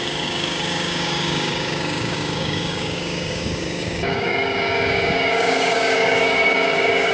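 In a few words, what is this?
filter press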